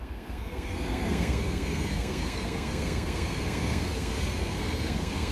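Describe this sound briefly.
E7/W7-series shinkansen passing through a station at about 180 km/h without stopping.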